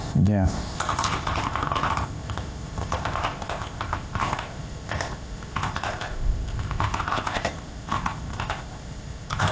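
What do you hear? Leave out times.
Typing on a computer keyboard: faint key clicks in irregular runs, broken by short pauses.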